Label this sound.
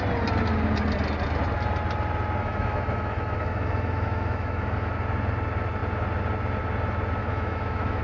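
tank engine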